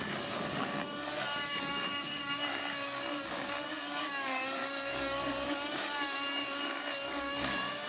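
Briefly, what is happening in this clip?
Two-stroke glow engine (Align 50 Hyper) and rotor blades of a T-Rex 600N nitro RC helicopter running at high head speed in 3D aerobatic flight. The high engine whine keeps bending up and down in pitch as the load changes through the manoeuvres.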